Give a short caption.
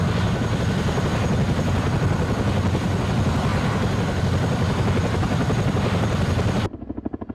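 AH-64D Apache attack helicopter's twin turboshaft engines and rotor running: a loud, dense rush with a steady high whine.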